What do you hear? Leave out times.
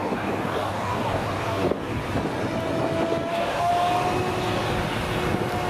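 Claas Jaguar 970 forage harvester chopping whole-crop cereal, engine and chopper running steadily under load with a high whine over the dense machine noise.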